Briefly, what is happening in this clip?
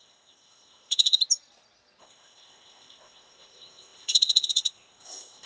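First-year European goldfinch singing in short bursts of rapidly repeated high notes.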